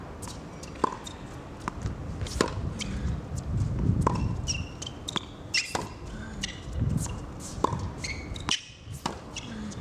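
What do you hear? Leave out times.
Tennis rally on a hard court.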